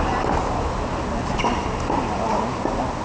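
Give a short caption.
Tennis balls being hit by rackets and bouncing on the courts: sharp pops at irregular intervals, some louder than others, over a steady low background hum.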